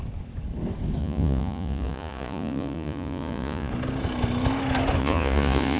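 Enduro dirt bike engine revving, its pitch rising and falling repeatedly from about two and a half seconds in, over uneven rumbling noise with a few knocks.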